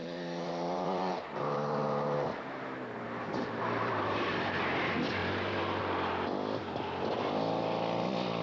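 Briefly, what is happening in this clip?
KTM enduro motorcycle engine revving up and down under hard riding over rough going.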